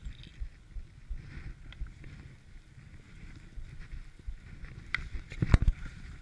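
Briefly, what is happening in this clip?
Skis running through deep fresh powder, recorded on a GoPro.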